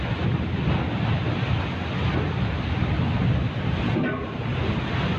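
Seawater surging along a ferry's side deck in heavy seas: a loud, steady rushing noise.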